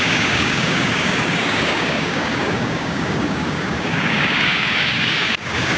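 Storm-driven sea surf: a continuous rush of waves breaking and foaming on the shore, swelling twice as breakers crash, with a brief dip about five and a half seconds in.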